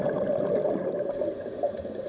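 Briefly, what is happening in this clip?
Scuba diver breathing through a regulator underwater: a short hiss on each inhale.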